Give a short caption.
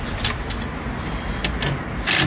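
Handheld cordless drill/driver fastening a car's rear body control module, with clicks and knocks from parts being handled.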